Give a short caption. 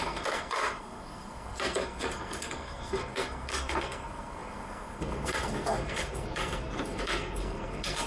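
Metal cutlery (knives, forks and spoons) clinking against each other and the drawer organizer as pieces are picked up and laid into its compartments. The clinks come in irregular handfuls with short pauses between.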